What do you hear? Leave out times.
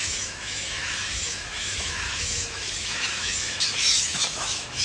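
Glass plate being ground against another glass plate with wet carborundum grit.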